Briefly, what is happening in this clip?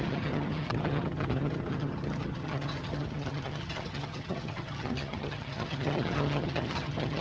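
Pyrotechnic explosives going off on a falling stunt truck.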